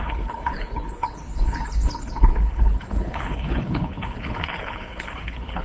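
Mountain bike rolling over a dirt forest trail: tyre noise and rattling with many small clicks and knocks, over a low wind rumble on the microphone. A bird chirps a few times about half a second in.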